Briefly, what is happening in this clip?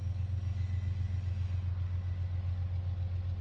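Double-stack intermodal freight train rolling past: a steady low rumble from the well cars' wheels on the rails, with two sharp clicks along the way.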